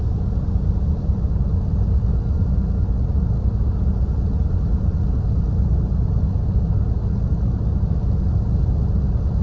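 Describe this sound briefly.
Heavy tipper truck's diesel engine running steadily while parked, kept running as the load of sand is tipped out.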